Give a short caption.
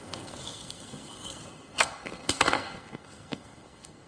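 Knife cutting strips of rolled pastry dough on a countertop: light scrapes and clicks of the blade.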